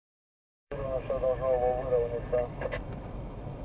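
Silent for about the first second, then a voice, its words unclear, over a steady low rumble inside a car.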